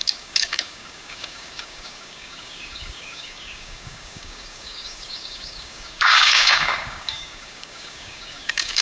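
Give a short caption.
Two shots from a Marlin Model 80 bolt-action .22 LR rifle.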